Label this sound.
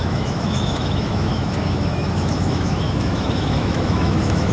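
horn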